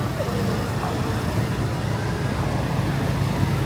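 City street ambience: a steady traffic rumble with faint voices of passers-by, strongest early on.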